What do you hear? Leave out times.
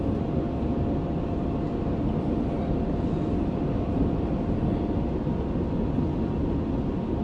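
Berlin U-Bahn F79 train standing at the platform with its auxiliary equipment running: a steady hum and rush.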